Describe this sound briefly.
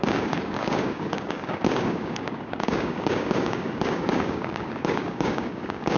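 Fireworks and firecrackers going off in a dense, continuous run of rapid bangs and crackling with no pause.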